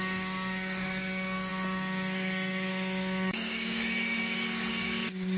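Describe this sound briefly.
CNC wood router's spindle running at speed as its bit carves wood: a steady high-speed motor hum with cutting noise, changing abruptly several times.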